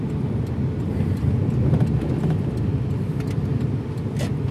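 A car driving along slowly, its engine and tyres making a steady low rumble, with a brief tick near the end.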